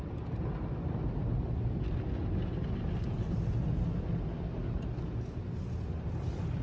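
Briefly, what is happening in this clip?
Automatic tunnel car wash heard from inside the car's cabin: a steady low rumble of water spray and soft cloth brushes washing over the car as it is coated in triple foam.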